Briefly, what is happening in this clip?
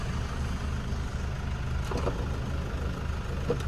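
Jeep Wrangler Unlimited's 2.8 CRD four-cylinder common-rail turbodiesel idling steadily.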